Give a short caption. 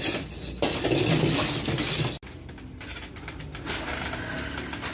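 Wooden slatted crates knocking, rattling and scraping as they are lifted down from a truck bed by hand and set on the ground.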